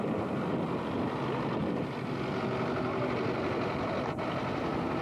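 Motor vehicle engine running steadily, heard as a continuous hum, with a brief click about four seconds in.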